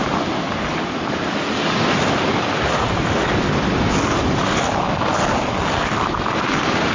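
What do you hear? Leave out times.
Small waves breaking and washing up a shell beach.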